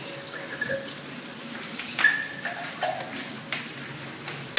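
Pinakbet stew simmering in a stainless steel pot with a faint steady bubbling hiss and a few light clicks. A sharp clatter comes near the end.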